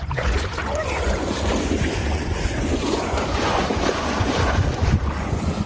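Legs wading quickly through knee-deep floodwater, a continuous splashing and sloshing, with wind rumbling on the microphone.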